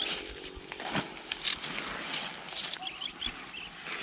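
Tent poles being handled: a few sharp clicks and knocks with rustling as the poles are pulled from their bag and the sections fitted together. Short bird chirps near the start and about three seconds in, over a faint steady insect hiss.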